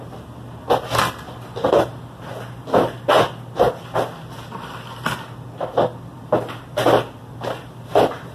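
About a dozen short, irregular scraping and rustling sounds, like hands working at wood, with a faint steady low hum underneath.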